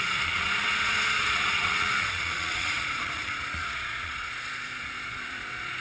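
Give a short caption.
Polaris 800 Dragon snowmobile's two-stroke twin engine running under changing throttle, its pitch rising and falling, with wind rushing over the microphone.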